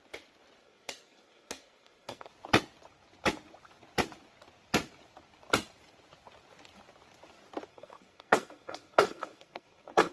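Footsteps through forest undergrowth: a series of sharp crunches and snaps in leaf litter and twigs, at about walking pace (one every three quarters of a second), turning more irregular and bunched near the end.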